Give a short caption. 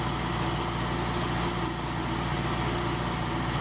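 Vermeer 630 stump grinder's engine running at a steady, even speed.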